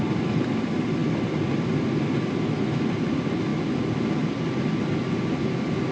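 Steady low rumble of a moving vehicle heard from inside, even and unbroken, with a faint high steady tone running through it.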